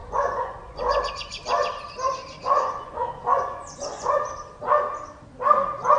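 A dog barking over and over in a steady rhythm, about two barks a second.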